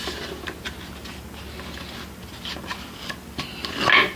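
Cardboard packaging tube being turned over and handled: faint rubbing and small tapping noises, then one short louder rush of noise about four seconds in.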